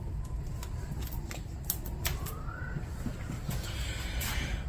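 A few light metal clicks as an electric golf cart motor's armature is handled and set down into its field housing, with a short rising squeak about halfway through.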